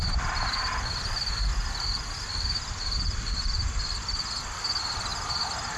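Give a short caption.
Insects chirping steadily, with wind gusting on the microphone.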